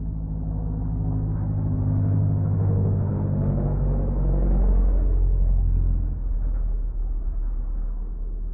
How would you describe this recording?
British Motorcycle Grand Prix ... 600cc second practice ... recorder has options to scrub the speed of the track ... these are the bikes at 1/8 x ...